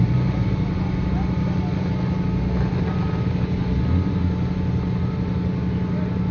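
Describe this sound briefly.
Off-road race buggy's engine running steadily at low revs under load as the buggy crawls and pivots on a steep dirt slope.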